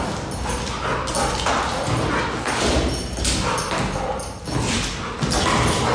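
A pit bull chasing and leaping at a flirt pole lure on a concrete floor: irregular scuffs and thuds of its paws and claws, coming in bursts about a second apart, along with the dog's own vocal sounds.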